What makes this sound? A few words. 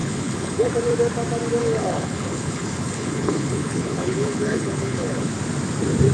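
hiss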